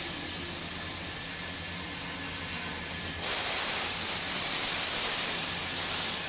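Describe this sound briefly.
Plasma cutter cutting steel plate.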